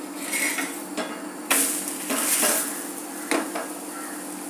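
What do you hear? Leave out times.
Rice-flour roti with greens cooking on a hot tawa: oil sizzling.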